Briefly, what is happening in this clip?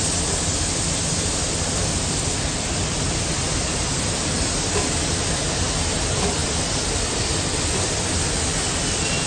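Steady hiss and rush of air from a robotic spray-painting booth as a robot arm spray-paints a tractor chassis, with a steady low hum underneath.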